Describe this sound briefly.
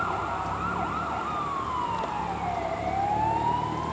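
Emergency vehicle siren wailing.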